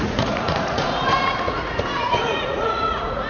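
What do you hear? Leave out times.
Voices calling out and chattering in a large sports hall.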